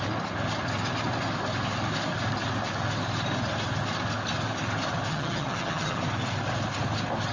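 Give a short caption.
New Holland diesel tractor running steadily as it pulls a Kartar Speed Baler working through dry straw.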